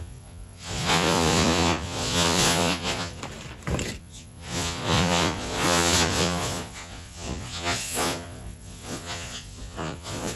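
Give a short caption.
Prayer rugs, fabric and plastic gift bags being handled and unfolded.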